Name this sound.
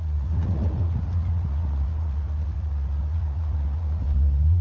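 engine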